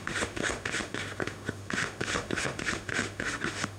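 A tarot deck being shuffled by hand: a quick run of crisp card snaps, about six a second, that stops just before the end.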